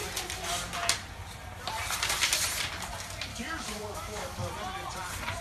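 Paper rustling and crinkling as sheets are pulled out of a gift envelope, in a few short bursts, under faint low voices.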